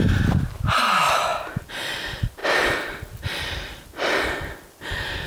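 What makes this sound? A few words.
breathing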